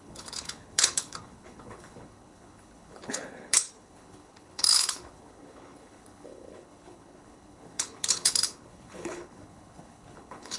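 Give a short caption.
Small ratchet wrench clicking and clinking on the cylinder-head nuts of a pit bike engine, in short separate bursts with pauses between, as the head nuts are given their final tightening by feel.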